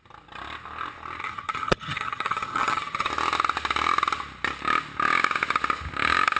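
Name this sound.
off-road vehicle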